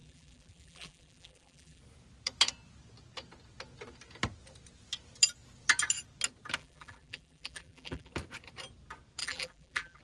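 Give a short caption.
Metal hand tools clinking and tapping irregularly as a wrench and bar are worked onto the nut at the top of a car's front stabilizer link.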